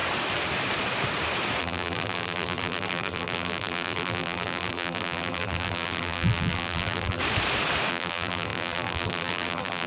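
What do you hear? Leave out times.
Rain falling steadily.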